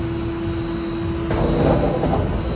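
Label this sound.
sliding door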